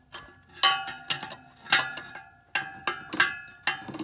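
A large steel wrench and fan-clutch holding tool clanking on the fan clutch hub nut, in about eight sharp metal strikes that each ring briefly, as the seized nut is worked loose.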